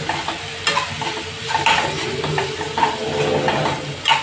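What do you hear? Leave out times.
Metal spoon stirring and scraping against a kadai, with irregular taps and scrapes, while onion and spice masala sizzles steadily in hot oil.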